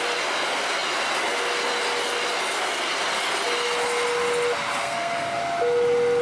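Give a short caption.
Level-crossing warning chime repeating its two-note pattern.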